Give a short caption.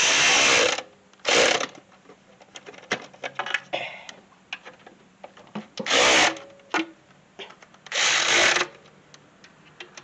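Craftsman cordless ratchet running in repeated bursts as it drives intake manifold bolts down, after each was started by hand.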